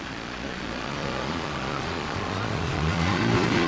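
A road vehicle's engine accelerating along the street, its note rising steadily in pitch and getting louder over the last few seconds, over a steady traffic hum.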